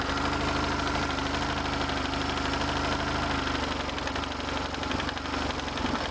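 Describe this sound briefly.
BMW R1150RT's air/oil-cooled boxer twin idling steadily with a fast ticking, which is usually the sign of a worn throttle body shaft.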